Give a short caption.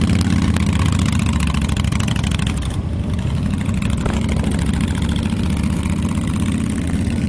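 Cruiser motorcycle engine running while riding along the road, with wind on the microphone.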